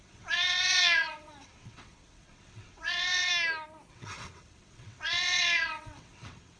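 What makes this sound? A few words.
cat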